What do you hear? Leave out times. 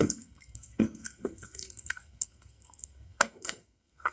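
Close-miked chewing and wet mouth sounds of someone eating soft adobo-braised chicken necks and rice by hand.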